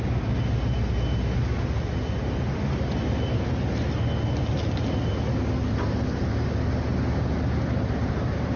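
Marine diesel engine running steadily with a loud, deep, even rumble.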